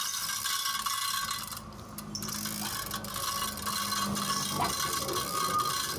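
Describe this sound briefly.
Manual chain hoist being hauled by its hand chain: steel chain rattling and scraping through the block, with ratchet clicking, as it lifts a borehole's pipe string and submersible pump.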